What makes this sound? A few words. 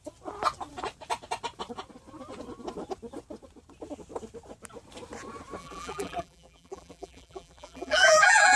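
rooster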